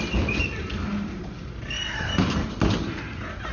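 Gloved punches thudding into a hanging heavy punching bag: a quick flurry near the start and two more about two and a half seconds in, with short high squeaks between them.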